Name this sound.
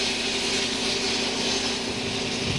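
machine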